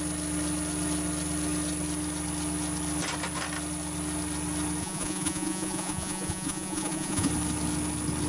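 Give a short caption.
Chinese mini lathe running steadily, its motor and spindle giving a constant high whine, while a brass tube clamped in a toolpost vice is hand-fed into a cutter in the chuck to mill a slot.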